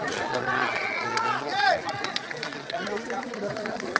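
Several voices overlapping outdoors at a rugby match, players and spectators shouting and calling, louder in the first half, with a few short sharp clicks later on.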